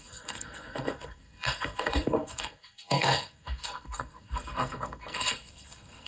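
Ink blending tool scuffing against the edges of a paper card, then small paper cards being handled and tapped down on a cutting mat. Short, scratchy paper sounds and a few sharp taps, the sharpest about three seconds in.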